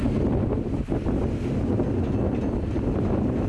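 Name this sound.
wind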